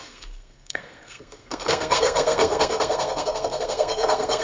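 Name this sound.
brush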